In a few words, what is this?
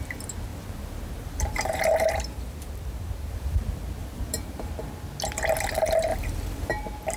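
liquid pouring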